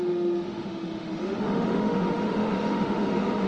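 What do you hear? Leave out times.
A CNC router's chip-extraction vacuum blower running loud with a steady whine.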